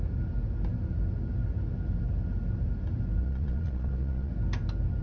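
Boeing 747-8 flight simulator's takeoff sound at rotation: a steady low rumble of engines at takeoff thrust and the runway roll, with a faint steady whine over it. A brief sharp click comes near the end.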